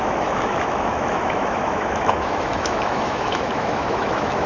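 Shallow rocky creek running steadily, with a single faint knock a little over two seconds in.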